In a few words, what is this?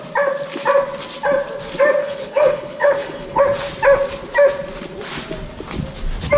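dog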